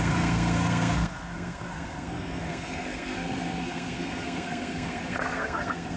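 A steady engine hum for about the first second, dropping away suddenly to quieter outdoor background noise.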